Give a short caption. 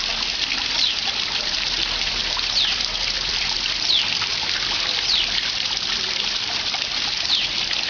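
Small garden fountain jets splashing and trickling into shallow pools, a steady water sound.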